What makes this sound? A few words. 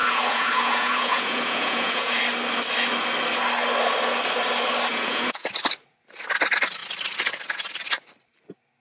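belt sander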